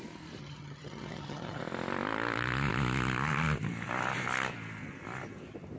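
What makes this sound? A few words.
dirt bike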